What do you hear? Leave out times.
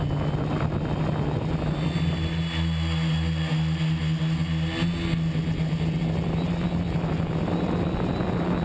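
Tricopter's electric motors and propellers buzzing steadily, picked up by the onboard camera.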